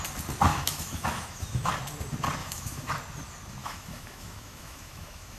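Hoofbeats of a trotting horse on soft sand arena footing, a steady rhythm of dull thuds that grows fainter and dies away after about four seconds.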